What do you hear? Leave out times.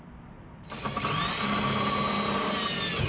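Power drill with a 5/16-inch bit boring a push-pin hole through a plastic panel.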